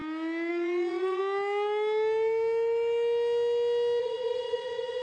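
Fire siren winding up, its pitch rising smoothly for about three seconds, then holding one steady tone.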